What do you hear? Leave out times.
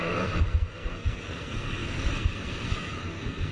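Motocross bike engine at race pace, its revs rising and falling again and again as the rider works through the track, with low thumps and rumble underneath.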